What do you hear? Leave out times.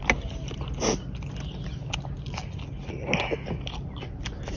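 Close-up eating sounds: biting and chewing pieces of chicken masala, with many short sharp mouth clicks scattered throughout.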